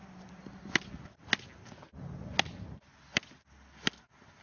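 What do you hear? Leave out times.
A cricket ball knocking against a wooden cricket bat.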